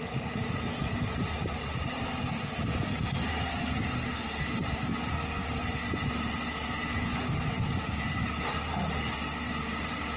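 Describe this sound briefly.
The diesel engine of a JCB excavator runs steadily under load as it digs and loads soil into a dump truck. Frequent irregular knocks and thuds of earth and the bucket sound over it.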